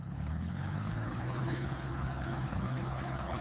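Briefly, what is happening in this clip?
Heavy equipment engine running steadily at idle.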